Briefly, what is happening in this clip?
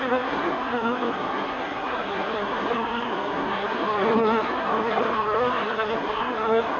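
Many honeybees buzzing on the comb: a soft, steady hum of overlapping wing-beat tones that waver in pitch.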